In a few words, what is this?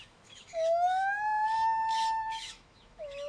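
gibbon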